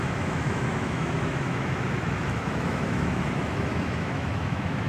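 Steady road-traffic noise, a constant low rumble of motor vehicles running close by.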